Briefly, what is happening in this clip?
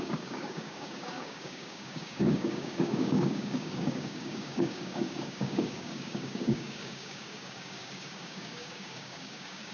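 Heavy rain falling steadily on a tiled courtyard.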